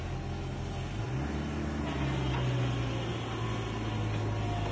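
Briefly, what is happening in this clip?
Hitachi ZX135 excavator's diesel engine running under hydraulic load as the boom presses down and lifts the machine onto its tracks. The engine note steps up in pitch a few times.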